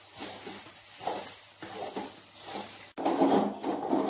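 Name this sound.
spatula stirring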